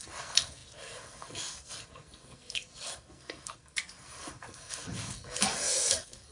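Close-miked chewing and wet mouth sounds as a mouthful of momo dumpling is eaten, with many soft clicks. About five and a half seconds in and again near the end come two louder, noisier bursts.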